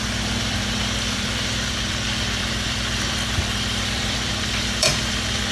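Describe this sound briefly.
Butter and tilapia fillets sizzling faintly in a frying skillet, over a steady low hum.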